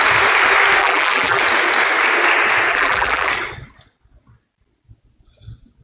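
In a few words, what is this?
applause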